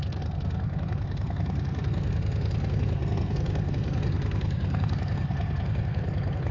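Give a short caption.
Harley-Davidson Low Rider's 1745 cc Milwaukee-Eight 107 V-twin idling.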